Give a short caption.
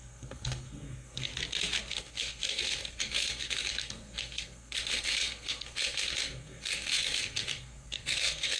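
A plastic 3x3 speedcube being turned very fast: rapid runs of clicking, clacking layer turns with brief pauses between them.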